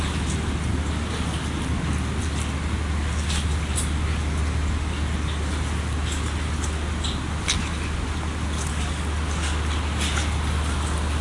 Schiemond, Rotterdam, Nederland - Tussen wal en schip
Water between the quay and a cargo ship.